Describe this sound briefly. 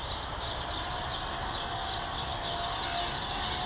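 Blade 130X micro RC helicopter in flight.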